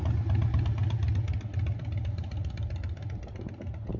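Motorcycle engine running at low revs, slowly fading over the few seconds.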